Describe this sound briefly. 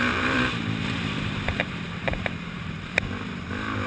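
Dirt bike engine revving up and down again and again as the rider works through the gears on a rough trail.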